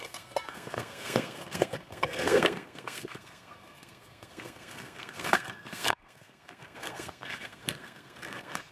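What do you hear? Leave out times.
Gear being packed: a stainless steel bottle with its nested mug handled and pushed into a nylon backpack's side pocket, with fabric rustling, irregular knocks and a few light metal clinks.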